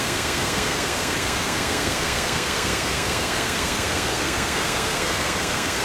Sound effects > Natural elements and explosions
250607 Albi River north
Subject : Recording of the river/dam northen side of the river. Date YMD : 2025 06 07 (Saturday). Early morning. Time =05h30ish Location : Albi 81000 Tarn Occitanie France. Hardware : Tascam FR-AV2, Rode NT5 with WS8 windshield. Had a pouch with the recorder, cables up my sleeve and mic in hand. Weather : Grey sky. Little to no wind, comfy temperature. Processing : Trimmed in Audacity. Other edits like filter, denoise etc… In the sound’s metadata. Notes : An early morning sound exploration trip. I heard a traffic light button a few days earlier and wanted to record it at a calmer time.
2025, 81000, Albi, City, dam, Early, Early-morning, France, FR-AV2, hand-held, handheld, Mono, morning, NT5, Occitanie, Outdoor, river, Rode, Saturday, Single-mic-mono, Tarn, Tascam, urbain, water, Wind-cover, WS8